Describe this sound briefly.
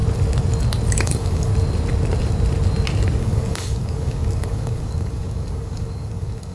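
Wood campfire burning, with scattered sharp crackles and pops and two longer, louder rushing swells.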